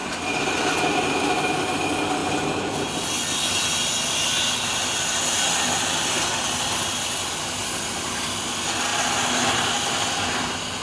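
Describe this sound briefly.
Wood lathe running while a hand-held chisel cuts a spinning wooden spindle: a steady motor sound with the shifting scrape of the tool on the wood.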